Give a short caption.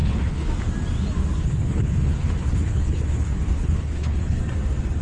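Outdoor street ambience beside a road: a steady low rumble.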